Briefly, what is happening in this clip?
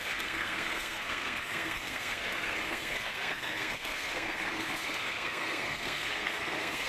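Wire-mesh weaving machine running, weaving wire mesh: a continuous, even mechanical clatter of rapid clicks.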